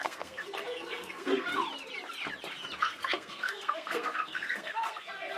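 Chickens clucking and calling in a coop, many short overlapping calls with no break.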